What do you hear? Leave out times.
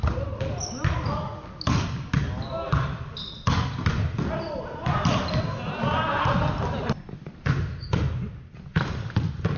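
Volleyballs being hit and bouncing on a wooden gym floor, with players' footsteps and indistinct voices: many sharp knocks at uneven intervals throughout.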